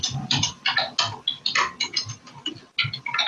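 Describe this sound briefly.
Typing on a computer keyboard.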